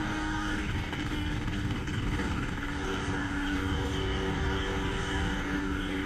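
Yamaha F1ZR's 120cc-spec two-stroke engine running at high, steady revs under way, its note holding level, with wind rushing over the microphone.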